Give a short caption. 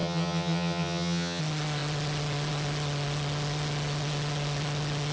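Pulsejet engine running continuously: a loud, steady buzzing drone with strong overtones.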